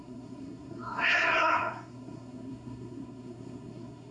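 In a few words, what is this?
cat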